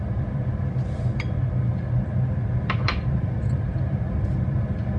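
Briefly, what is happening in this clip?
Sparse light clicks and taps as hard ingredients such as peanuts and garlic cloves drop into an empty stainless-steel mixer-grinder jar, over a steady low background hum.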